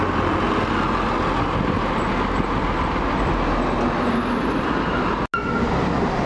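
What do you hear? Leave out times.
Bus engines running as buses pass close by, with road traffic.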